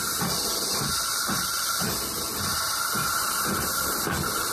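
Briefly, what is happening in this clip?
Power-driven counterbore cutter running in the liner counterbore of a Caterpillar 3406 block, taking the final 10-thousandths cut: a steady hissing machine run with faint, rapidly repeating ticks.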